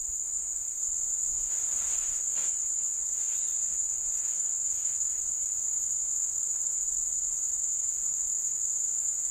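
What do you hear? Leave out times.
A dense chorus of insects sounding continuously: one unbroken, high-pitched drone, loud and steady.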